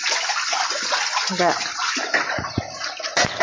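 Dishes being washed by hand in a plastic basin of water: water sloshing and splashing, with a couple of sharp knocks near the end.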